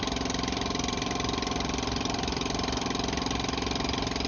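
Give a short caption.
Boat engine running steadily under way, a continuous mechanical drone with a knocking edge.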